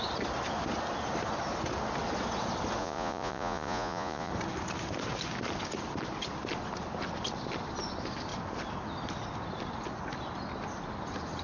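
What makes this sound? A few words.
footsteps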